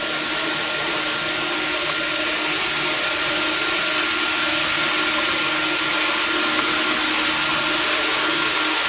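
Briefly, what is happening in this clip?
Model train running on the layout: a steady rolling hiss with a thin steady whine.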